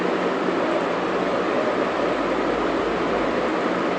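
Steady background hiss with a faint low hum, unchanging throughout; no distinct events.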